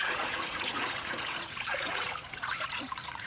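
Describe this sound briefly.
Water splashing and sloshing in a metal basin as a raw stingray is scrubbed and rinsed by hand, with a stream of hose water pouring over it into the basin.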